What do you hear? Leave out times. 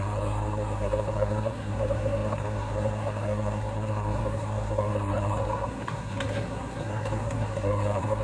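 Diesel engines of a JCB backhoe loader and a Swaraj 744 FE tractor running steadily while the backhoe loads soil into the tractor's trolley.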